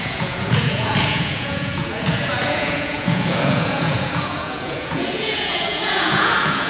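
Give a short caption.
Balls bouncing on a sports-hall floor, with indistinct voices echoing in the large hall throughout.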